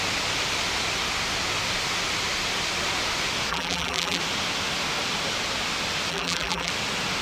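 Multnomah Falls rushing: a steady, even roar of falling and running water, with no breaks.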